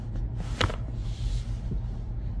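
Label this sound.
baby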